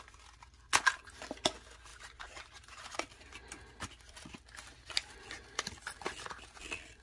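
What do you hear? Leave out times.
Cardboard box and plastic blister packaging of a yo-yo being handled and pulled open by hand.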